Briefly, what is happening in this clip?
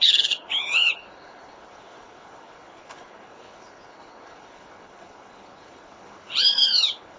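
Great kiskadee (bem-te-vi, Pitangus sulphuratus) calling: three bouts of rapid, loud, arched notes.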